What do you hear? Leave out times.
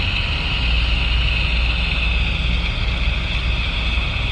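Steady low rumble of a distant John Deere tractor running under load as it pulls a planter, with a steady high hiss over it.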